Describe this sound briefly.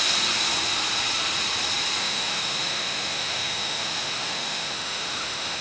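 F-35B's Pratt & Whitney F135 jet engine running at low power on the ground, a high-pitched whine with rushing exhaust noise.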